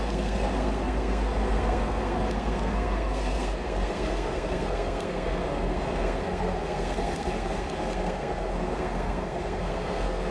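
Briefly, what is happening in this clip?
HŽ class 2062 diesel locomotive running with a steady low drone as it moves slowly past with a train of loaded freight wagons.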